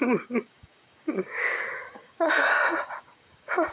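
A person's wordless vocal sounds: a few short voiced noises, then two long breathy exhalations like sighs, then two more short voiced noises near the end.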